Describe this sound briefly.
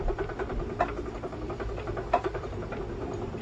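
Wooden treadle spinning wheel turning as it is treadled: a faint steady whir with soft, irregular ticks and low knocks from the wheel and flyer.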